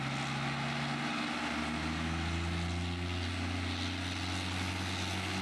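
Two Cummins turbo-diesel pickups, a 2005 Dodge with compound turbos and a 1995 12-valve with a big single turbo, revving in place side by side before a launch. The engine note is a loud, steady drone that steps up slightly about a second in, and one truck is blowing black smoke.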